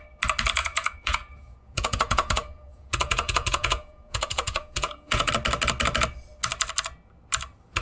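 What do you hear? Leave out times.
Typing on a Redragon K552 Kumara mechanical keyboard with clicky Otemu Blue switches: quick, dense runs of sharp key clicks, broken by a few short pauses.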